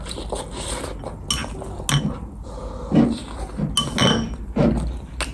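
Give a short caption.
Metal spoon scraping and clinking against a glass bowl of curry while scooping, a scatter of irregular clinks, some ringing briefly.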